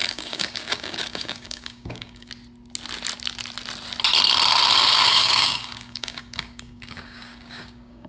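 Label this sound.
candy packaging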